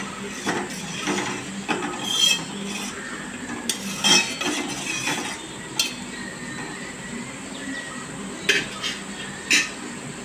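Steel spoon stirring basmati rice being roasted in ghee in a steel pot, scraping the bottom, with scattered clinks of the spoon against the pot's side.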